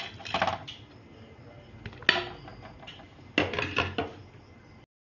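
Raw chicken pieces tipped from a plate into a steel bowl: scattered soft knocks and clinks of the plate and pieces against the metal, with a brief dead gap near the end.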